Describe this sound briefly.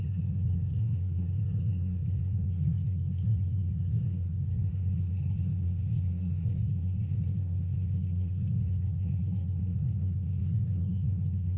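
The 2002 Oldsmobile Bravada's 4.2-litre inline-six idling steadily just after a cold start, heard from inside the cabin as a low, unbroken hum.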